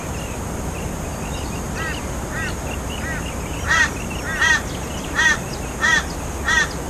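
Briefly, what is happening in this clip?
Birds calling: runs of short, repeated call notes.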